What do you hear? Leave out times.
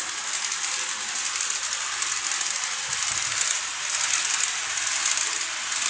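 KATO N-scale E231-series model trains running on layout track: a steady, high-pitched rattling whirr of the small wheels and motors, with fine rapid clicking over the rails.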